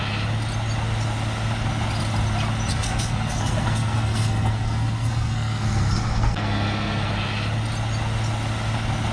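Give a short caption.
Shantui crawler bulldozer's diesel engine running steadily under work, with scattered light clanks.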